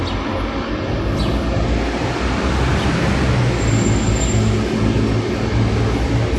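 City street traffic: the steady hum of road traffic, with a vehicle's engine growing louder from about one and a half seconds in and staying loud.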